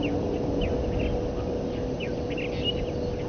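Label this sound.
bird chirps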